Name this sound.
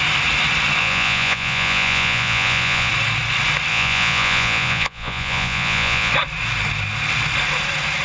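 wind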